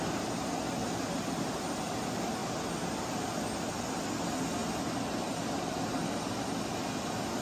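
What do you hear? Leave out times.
Steady din of machine-shop machinery running, a dense even noise with no pauses.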